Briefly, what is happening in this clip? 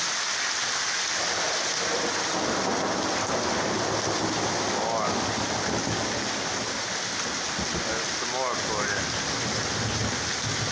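Heavy rain falling steadily.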